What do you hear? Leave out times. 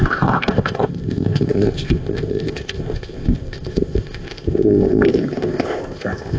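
Underwater sound from a diver: gurgling bubbles from the diver's breathing a few times, over a steady low rumble and many scattered sharp clicks.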